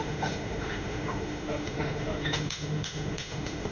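Three sharp hammer blows on a hand chisel held against red-hot steel on an anvil, about a third of a second apart, in the second half, over a steady low hum.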